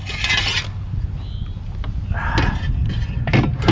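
Fish-measuring board scraping and rubbing against a kayak deck as it is slid into place, in three short rasps over a steady low rumble.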